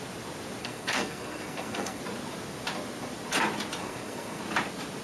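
Pioneer CT-M6R six-cassette changer's tape mechanism clicking as it runs All Rewind and sequences from one cassette to the next. The clicks are faint and irregular, about four of them, with the loudest about a second in.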